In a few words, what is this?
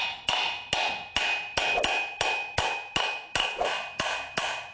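hammer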